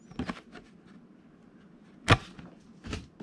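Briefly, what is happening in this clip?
Trading cards and booster packs being handled on a table: a few scattered sharp taps and clicks, with faint rustling between them.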